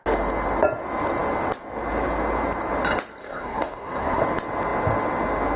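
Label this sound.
hammer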